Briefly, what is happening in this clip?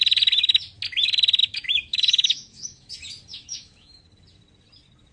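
Caged female prenjak calling in phrases of rapid, sharp, high chirps, with short pauses between phrases; this is the female call used as a lure to draw other prenjak.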